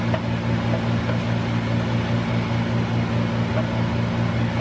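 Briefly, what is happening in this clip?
Steady low hum of a kitchen exhaust fan over the stove, with bitter melon and pork sizzling in a frying pan as a wooden spatula stirs it.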